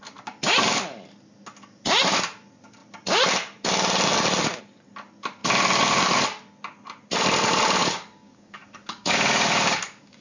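A pneumatic wrench runs in about seven short bursts, each under a second with brief pauses between, as it tightens the bolts of a gearbox cover on a small Honda engine. Each burst is a loud, fast rattle.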